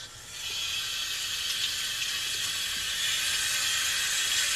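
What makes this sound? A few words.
water tap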